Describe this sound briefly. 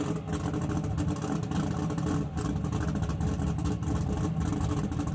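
Buick Grand National drag car launching and accelerating hard.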